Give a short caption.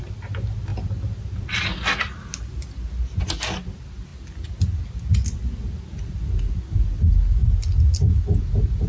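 Small plastic building pieces clicking and clattering as they are picked up and pressed together.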